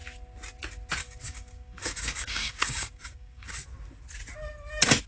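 Scattered light clicks, knocks and rattles of a smart door lock's plastic and metal parts being handled, with a brief pitched tone about four and a half seconds in.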